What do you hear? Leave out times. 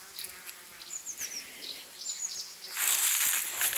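Bees buzzing faintly as they forage on flowers, with a few short, high chirps.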